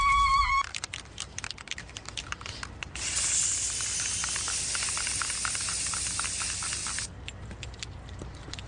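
A girl's high-pitched scream that cuts off about half a second in, followed by scattered clicks and then a steady hiss of about four seconds that starts and stops abruptly.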